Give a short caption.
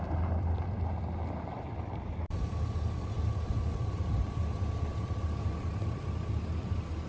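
Chevrolet Silverado's 6.0-litre Vortec V8 gas engine running as the truck moves across a gravel lot.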